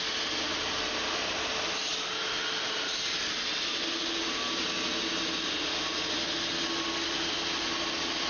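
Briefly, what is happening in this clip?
Handheld power tool trimming a wooden mantle base to its scribe line, with a shop vacuum running as dust extraction and holding a steady whine.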